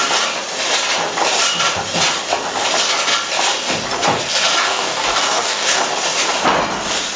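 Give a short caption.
Steady hissing, rattling machinery noise with scattered light clicks and knocks, from the mill's running wooden and iron drive gear.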